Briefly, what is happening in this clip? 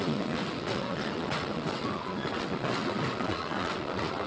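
Steam-hauled passenger train running at speed, heard from an open coach vestibule.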